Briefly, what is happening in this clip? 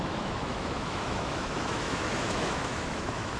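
Ocean surf washing, with wind buffeting the microphone.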